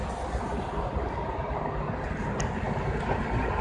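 Car road noise heard from inside the cabin as it climbs a mountain road: a steady rumble of engine, tyres and wind.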